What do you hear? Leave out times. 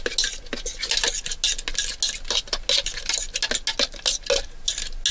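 A fork stirring freeze-dried scramble mix with hot water in a metal cook pot, scraping and clinking against the pot in quick, irregular ticks.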